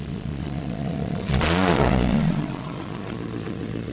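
Lamborghini Gallardo's V10 engine running at low revs as the car pulls away, with one loud rev about one and a half seconds in that rises and falls in pitch over about a second before settling back.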